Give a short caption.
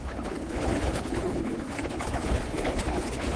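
A loft full of homing pigeons cooing together in a continuous murmur, with scattered wing flaps and a steady low rumble underneath.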